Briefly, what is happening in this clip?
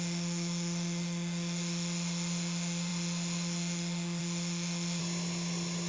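Electric benchtop thickness planer running with a steady whine.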